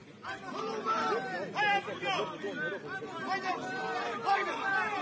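Several spectators talking and calling out at once, their voices overlapping. There is a brief lull just after the start, and the voices pick up again about half a second in.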